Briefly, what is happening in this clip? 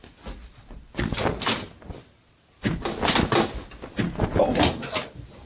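Knocking and rattling, like hard objects clattering against wood, in two bursts.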